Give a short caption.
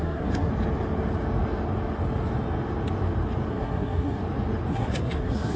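A 20-ton air-cooled process chiller running: a steady compressor hum under an even rush of air from the condenser fans.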